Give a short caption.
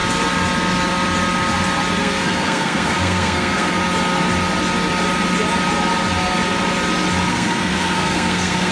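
Steady hum of running machinery, with several constant whining tones held at an even level.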